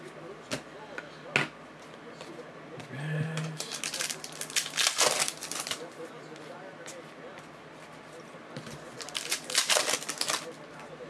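Foil trading-card pack wrappers crinkling and tearing as the packs are handled and opened, in two main bursts, about halfway through and again near the end, with a few sharp clicks before them.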